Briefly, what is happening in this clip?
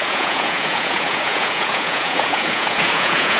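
Shallow, rocky stream flowing steadily, a loud even rush of water.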